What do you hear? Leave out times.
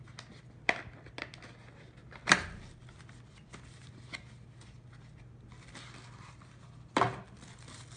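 Unboxing sounds: plastic packaging crinkling and tearing and a cardboard retail box being opened by hand, with scattered rustles and several loud sharp knocks.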